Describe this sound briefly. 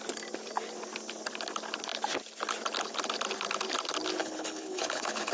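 Irregular small clicks, taps and scrapes of gloved hands and a tool working the coolant hose clamps and hoses deep in a diesel engine bay, over a faint steady hum.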